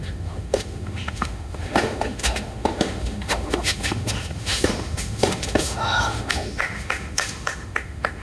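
Tennis rally on a hard court: racket strikes and ball bounces sound as sharp knocks, the loudest a little over one and a half seconds in. Near the end comes a quick run of knocks at about three a second.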